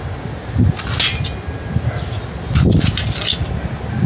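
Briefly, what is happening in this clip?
Knife slicing a peeled raw plantain into rounds on a steel plate.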